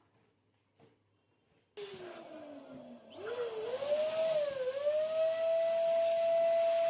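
Electric balloon pump switched on about one and a half seconds in, blowing air into a latex balloon with a loud hiss and a whining tone that first dips, then rises and wavers as the balloon fills.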